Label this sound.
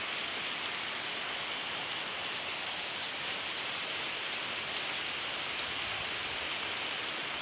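rain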